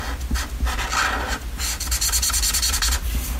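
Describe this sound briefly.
Stampin' Blends alcohol-ink marker colouring on cardstock: faint scratchy nib strokes.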